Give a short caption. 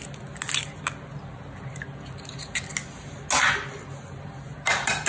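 Eggs being cracked into a glass bowl.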